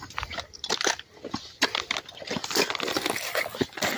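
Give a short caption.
Footsteps crunching on loose rock and gravel in an irregular series of steps and scuffs, with small stones clicking underfoot.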